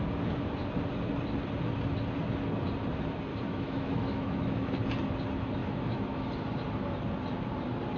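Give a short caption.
Steady running noise of an intercity coach on the move, heard from inside.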